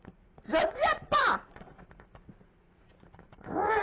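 Three quick, high-pitched wordless vocal squeaks about a second in, then one longer call near the end whose pitch rises and falls.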